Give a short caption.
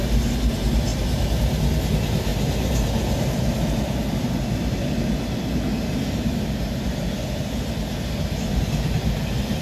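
Freight train rolling past, a steady rumble of wheels on rails with a hiss above it.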